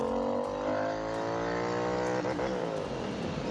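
Royal Enfield Continental GT 650's parallel-twin engine accelerating through the gears on new aftermarket headers and free-flowing slip-on mufflers, loud with a deep note. Its pitch climbs steadily, drops at an upshift about two seconds in, then goes uneven near the end as the throttle eases.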